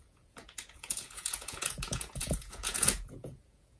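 Small plastic model-kit parts and clear plastic being handled, a quick run of light clicks and rustles that starts about a second in and stops shortly before the end.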